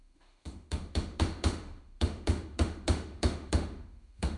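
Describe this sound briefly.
Hammer driving thin plywood panel nails into a plywood back panel, a run of quick light blows.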